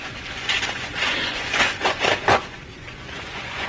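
Wrapping crinkling and rustling in a few bursts as a wrapped item is unwrapped by hand, settling quieter near the end.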